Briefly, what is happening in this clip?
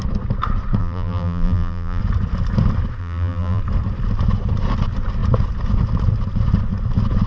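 Steady low wind rumble buffeting the microphone, with scattered rattles and knocks from the bike, while riding downhill over a rough trail.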